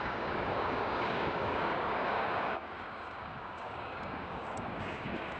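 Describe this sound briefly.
Boeing 737-300 freighter's CFM56 jet engines running loud as the airliner rolls along the runway.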